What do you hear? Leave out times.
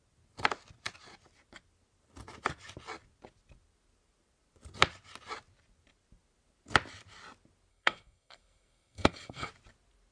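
Kitchen knife chopping a cucumber on a wooden cutting board.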